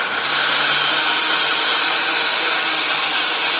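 Electric mixer grinder running steadily with a loud whir and a high whine, its stainless-steel jar grinding soaked rice and coconut pieces with a little water into batter.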